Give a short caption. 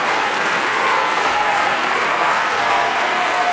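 A large concert-hall audience applauding steadily, dense even clapping at one level.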